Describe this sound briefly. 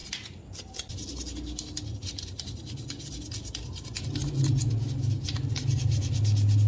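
Cotton swab scrubbing foam-covered toy car parts: repeated scratchy rubbing strokes.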